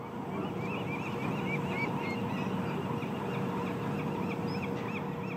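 Pigeon guillemot calling, a rapid series of short, thin, high whistled notes, about three or four a second, over a steady background hiss.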